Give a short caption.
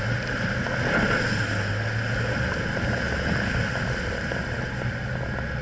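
Off-road vehicle's engine running at low speed while it fords a rocky mountain river.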